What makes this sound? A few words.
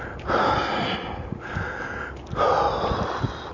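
breathing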